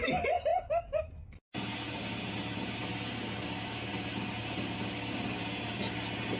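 A person laughing in short bursts, then after a sudden cut a washing machine running with a steady mechanical hum.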